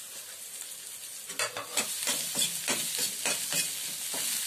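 Onion, spices and boiled potato frying in oil in a kadhai with a steady sizzle. From about one and a half seconds in, a metal spoon scrapes and knocks against the pan in quick strokes, about three a second, as the potato is stirred in.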